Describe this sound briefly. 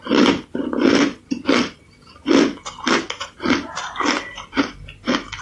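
Crushed ice being bitten and chewed close to the mouth.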